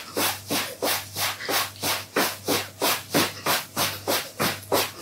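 A woman's quick, rhythmic breathing during a warm-up exercise: faint puffs of breath, about three a second, over a low steady hum.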